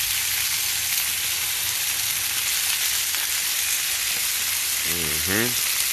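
Chicken, sausages and ribs sizzling steadily on a hot foil-lined gas grill, a constant hiss with a low hum beneath. About four and a half seconds in, a man gives a short hum whose pitch rises.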